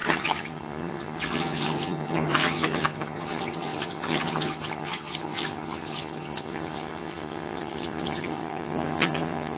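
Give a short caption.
Pieces of beef on the bone being washed by hand in a bowl of water: repeated splashing, sloshing and trickling, with many sharp splashes.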